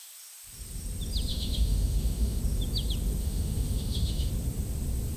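Outdoor ambience: a low rumble like wind swells in after about a second, while a bird repeats a short chirping phrase of three or four quick notes roughly every second and a half.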